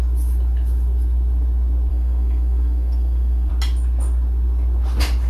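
A steady low hum throughout, with a few faint clinks of a fork on a plate as pie is eaten; the last and loudest comes about five seconds in.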